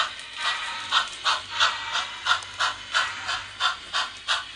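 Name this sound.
model steam locomotive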